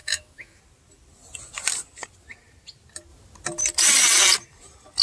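Cordless drill driving a screw through a steel guide plate into the end of a log, after a few light clicks of handling: a short burst about four seconds in, then a longer, loud run near the end.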